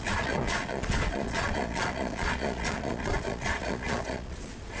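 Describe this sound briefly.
Kitchen knife chopping scallions on a wooden cutting board.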